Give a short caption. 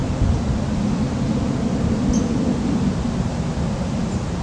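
Steady low rumble and hiss of outdoor background noise, with a few faint, short, high bird chirps scattered through it.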